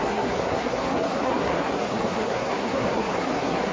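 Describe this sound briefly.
Waterfall stream rushing steadily, an even wash of water noise with no change.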